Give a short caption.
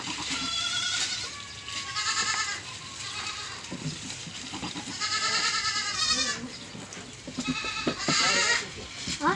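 Goats bleating, about a dozen wavering, quavering calls one after another, some in quick pairs.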